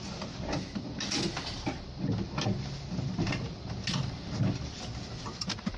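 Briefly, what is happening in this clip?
Irregular clicks, knocks and rattles of a Merkur slot machine's reel unit and cabinet parts being handled and lifted out, plastic and metal parts knocking together.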